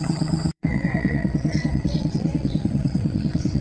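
A small engine running steadily in the background, heard as a faint, even, rapid low beat, with a brief dropout in the sound about half a second in.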